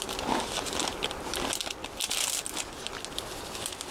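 Plastic cookie wrapper crinkling as it is handled, making irregular light crackling clicks.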